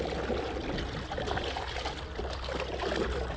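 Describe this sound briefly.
Shallow river current rushing and splashing around wading legs and a plastic bucket held in the flow, swelling and easing continuously.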